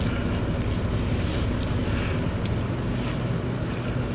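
Chewing a bite of a soft pretzel-wrapped hot dog, with a few faint mouth clicks, over the steady low hum of a parked car idling with its air conditioning running.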